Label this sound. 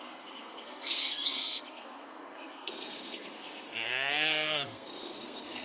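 bird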